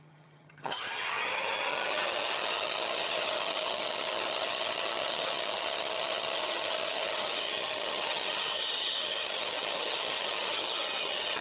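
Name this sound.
table saw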